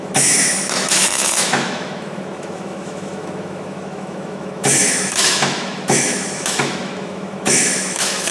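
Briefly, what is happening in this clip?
Welder tacking the new sill and wheel-arch metal in a run of short welds.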